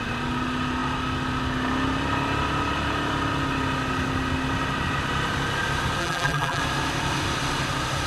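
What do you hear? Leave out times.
ATV engine running steadily as the quads drive through a shallow creek, its pitch shifting only slightly, under a steady hiss and splash of water thrown off the tyres.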